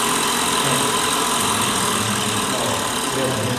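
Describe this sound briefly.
Small variable-speed electric motor of a string-vibration exciter running with a steady mechanical hum.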